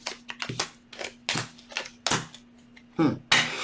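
Tarot cards being handled and laid down on a table: a string of sharp card snaps and slaps, the loudest about three and a half seconds in, followed by a brief sliding rustle.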